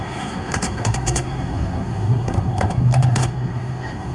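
Computer keyboard keys clacking in two short bursts of about five keystrokes each, the second burst a little louder.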